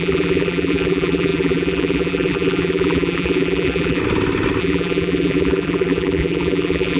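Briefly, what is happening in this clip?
Engine of a Bomag tandem combination roller running steadily.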